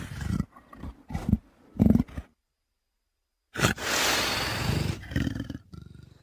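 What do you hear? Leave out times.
Leopard calling.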